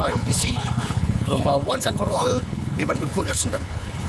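A man speaking in Khasi, over the low pulsing rumble of a motorcycle engine running close by in street traffic.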